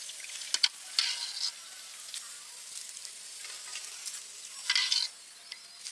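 Pani puri shells deep-frying in hot oil, sizzling steadily. The sizzle swells loudly twice, about half a second in and near the end, with a few sharp clicks just before the first swell.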